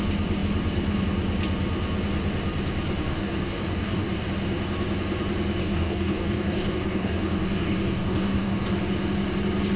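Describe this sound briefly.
Isuzu Cubic KC-LV280L city bus's V8 diesel engine pulling steadily under load on a hill climb, heard from inside the bus. It is a constant drone whose pitch creeps slowly upward.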